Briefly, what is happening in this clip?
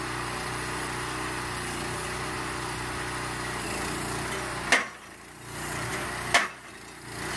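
Self-propelled guardrail post driver's hammer pounding a steel guardrail post into the ground in a steady run of blows over its small engine.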